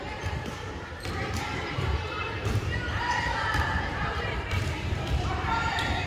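Volleyballs being hit and bouncing on a hardwood gym floor, several sharp thuds at irregular intervals, over the background voices of players in a large gym.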